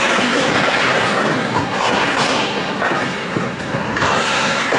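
Ice hockey play: skate blades scraping and carving on the ice in a steady hiss, with a few sharp clacks of sticks and puck and a brief high squeak about four seconds in.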